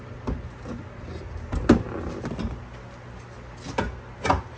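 Scattered knocks and clunks of an ATV radiator being lifted and worked out of its mounts in the frame, the loudest knock about two seconds in and a few more near the end.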